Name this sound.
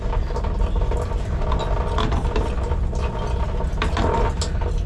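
pipe wrench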